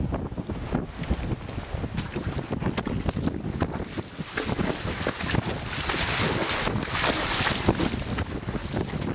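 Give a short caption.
Wind buffeting the microphone over the wash of surf.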